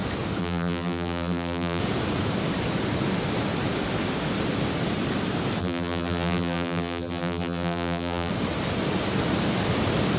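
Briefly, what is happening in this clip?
Steady rain falling on a swimming pool's surface and the surrounding foliage, a constant even hiss with slow, gentle swells in loudness.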